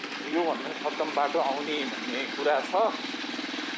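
Short snatches of speech over a steady idling motorcycle engine.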